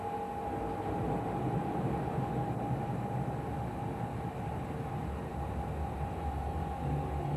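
Steady low rumbling drone with a faint held hum above it, the rumble swelling slightly about half a second in.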